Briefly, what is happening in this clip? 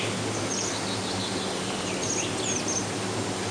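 Steady low hum of a cable car ride.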